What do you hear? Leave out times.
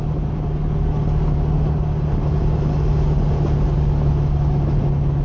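Engine and road noise of a car cruising, heard from inside the cabin.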